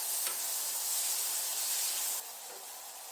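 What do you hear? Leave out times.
Butter and sliced onions sizzling in a frying pan over a camp gas stove's burner, stirred with a wooden spatula that knocks and scrapes against the pan now and then.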